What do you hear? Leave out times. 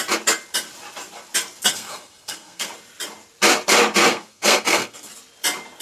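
Kitchen utensils and dishes being handled: irregular light clicks, taps and knocks.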